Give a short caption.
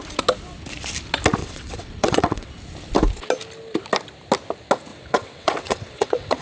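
Hooked sickle-like blades chopping palmyra sprouts (panang kilangu) against a wooden log.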